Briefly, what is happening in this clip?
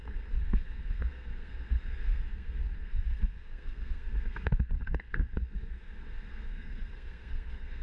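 Mountain bike riding fast down dirt singletrack: wind buffeting the camera microphone over the rumble and rattle of the bike on the trail.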